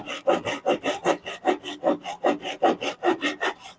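Japanese hand saw cutting across a wooden 2x4 in quick, even strokes, about five a second, stopping shortly before the end.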